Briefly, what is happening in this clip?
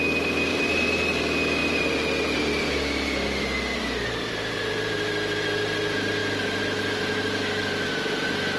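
BMW K1100LT's fuel-injected inline-four engine started on the starter and running, freshly tested after a fuel pump replacement.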